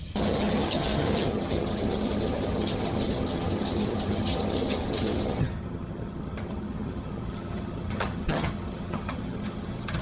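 Bathroom tap running in an even hiss, starting about half a second in and cutting off abruptly about five and a half seconds in. After that only a low room hum remains, with a few light knocks.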